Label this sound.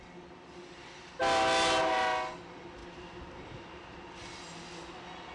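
train horn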